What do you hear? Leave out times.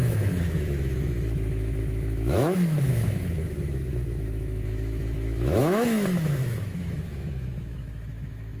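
Customised Yamaha XJR1300's air-cooled inline-four engine idling steadily.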